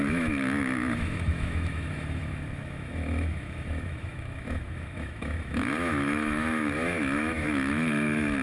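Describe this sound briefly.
Suzuki 450 four-stroke motocross bike riding laps, its engine revving up and dropping back again and again as the rider opens and closes the throttle through the corners and straights, with a few short knocks.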